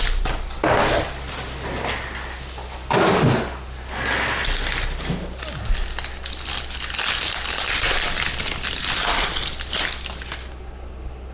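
Gold foil trading-card pack wrapper crinkling and tearing as it is opened by hand, loudest a little past the middle, with two sharp taps near the start.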